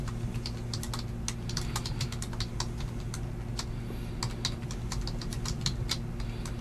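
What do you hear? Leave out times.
Rapid, irregular clicking of typing on a computer keyboard, over a steady low hum.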